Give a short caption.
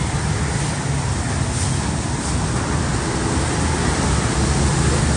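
Steady street traffic noise: a constant low rumble of car engines and tyres from passing road vehicles.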